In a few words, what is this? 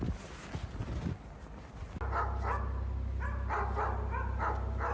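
dog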